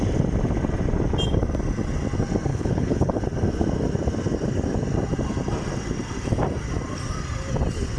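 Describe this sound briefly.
Road vehicle noise: a low, uneven rumble with no clear engine note, heard while moving along a street.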